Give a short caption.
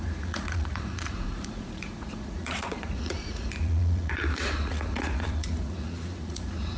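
Makeup items being handled.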